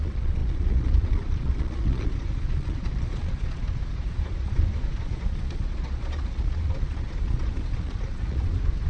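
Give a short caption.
Steady rain falling, with the low rumble of thunder underneath.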